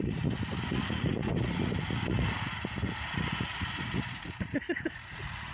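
Engine of a homemade go-kart-based buggy running as it drives through snow across the field, heard from a distance as an uneven, pulsing rumble. A short, loud sound comes near the end.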